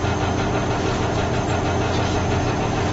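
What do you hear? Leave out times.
Steady machine hum made of several held tones, with a few faint clicks.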